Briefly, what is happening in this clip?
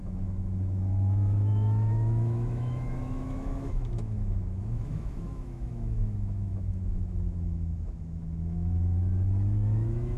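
In-cabin sound of a Lotus Elise Cup 250's supercharged 1.8-litre four-cylinder engine under way on track.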